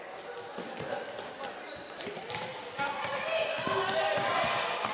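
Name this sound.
footsteps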